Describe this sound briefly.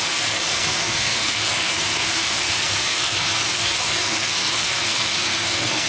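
Chicken pieces sizzling steadily as they fry in a pan, coated in sauce.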